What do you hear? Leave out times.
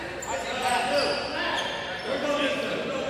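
A basketball being dribbled on a hardwood gym floor during a game, with players and spectators shouting indistinctly, all echoing in a large hall.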